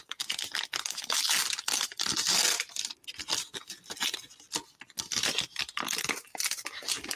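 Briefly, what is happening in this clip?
Trading-card pack wrapper being torn open and crinkled by hand.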